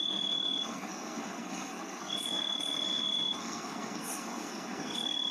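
A night insect trilling in the forest: long, steady high-pitched trills, each lasting just over a second and repeating about every three seconds, over a background hum of other insects.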